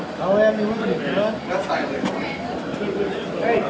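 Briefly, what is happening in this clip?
Radio-controlled monster trucks racing, their motors whining up and down in pitch over crowd chatter.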